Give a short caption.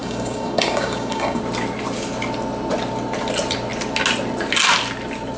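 XL American Bully eating a raw meal from a stainless steel bowl in a wire stand: wet licking, chewing and smacking, with scattered clicks of teeth and bone against the metal.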